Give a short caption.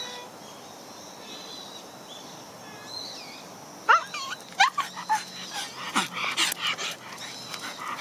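A tortoiseshell cat meowing again and again, high-pitched calls that come and go.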